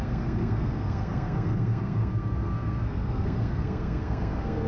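LA Metro A Line light-rail train running between stations, heard from inside the car: a steady, even noise from wheels and running gear, strongest in the low end.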